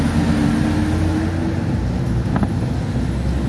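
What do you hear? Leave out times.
Heard from inside a moving city bus: the diesel engine and road rumble run steadily, the engine pitch rising and falling several times as the bus speeds up and changes gear.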